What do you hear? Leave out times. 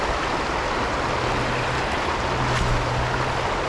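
Creek water running and rippling steadily.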